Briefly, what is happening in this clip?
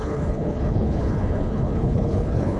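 Small engines of Goped GSR46 gas scooters and mini bikes passing one after another, several running at once. Their pitches keep rising and falling as the riders go by and open and close the throttle.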